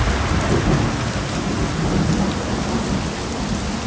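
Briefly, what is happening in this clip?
Thunderstorm: steady rain with rolling thunder.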